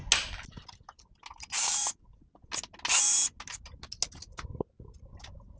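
Bench handling noises from a washing machine's plastic control-panel housing being moved about: scattered clicks and knocks, with two short, loud hissing scrapes about two and three seconds in.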